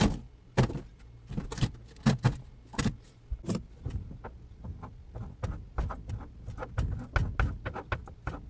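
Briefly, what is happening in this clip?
A metal spoon tearing a block of konjac into small pieces on a cutting board.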